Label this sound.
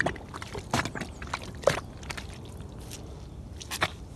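boots in mud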